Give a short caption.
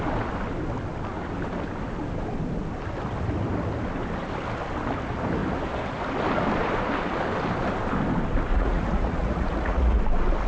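Waves breaking and washing up on a gravel beach.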